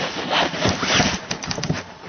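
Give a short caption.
Irregular rustles, scuffs and light knocks of people moving about and handling things in snow close to a camera that has just been set down.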